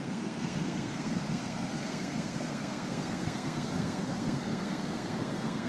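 Steady rush of ocean surf breaking on a choppy, stormy day, mixed with wind.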